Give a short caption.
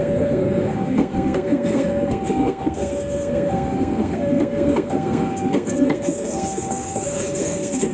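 Passenger coaches of a local economy train rolling past at close range, the wheels rumbling and clattering over the rail joints. Over this.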